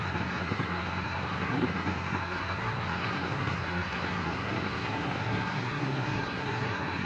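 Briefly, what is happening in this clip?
Long-tail boat engine running steadily at cruising speed, heard from aboard the boat.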